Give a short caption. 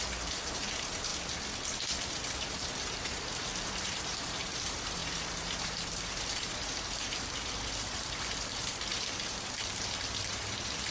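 Rain falling steadily: a soft, even hiss of many drops, with a few sharper single drop strikes standing out now and then.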